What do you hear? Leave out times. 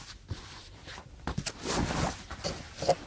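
Cotton camouflage shirt and trousers being unfolded and handled: faint, irregular fabric rustling with a few soft taps.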